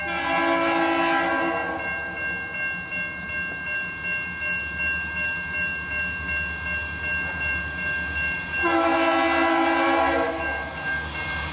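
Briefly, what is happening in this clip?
Freight train passing with a low rumble and rhythmic wheel clatter, broken by four blasts of multi-chime train air horns, the third one short: an exchange between a pickup truck's Horn Blasters air horns and the horn of a Norfolk Southern SD40-2 locomotive.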